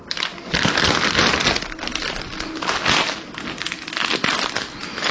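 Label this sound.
plastic bag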